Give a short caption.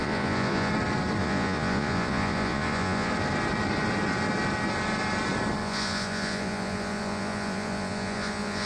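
Multirotor drone's motors and propellers whining steadily, heard close up from the drone's own camera, the pitch shifting as it manoeuvres.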